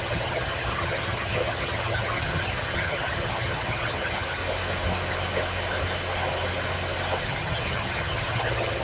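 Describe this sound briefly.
Computer mouse clicking.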